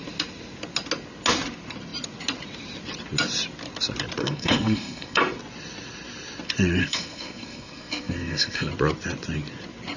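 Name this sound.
ribbon cable connector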